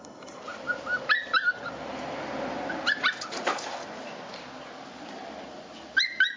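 Shiba Inu puppies yipping and whining: short, high-pitched calls in bursts about half a second in, around two and a half seconds in, and again near the end.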